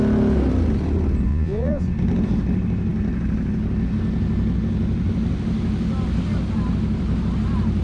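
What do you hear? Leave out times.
ATV engines.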